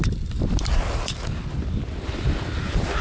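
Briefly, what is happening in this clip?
Wind buffeting the microphone.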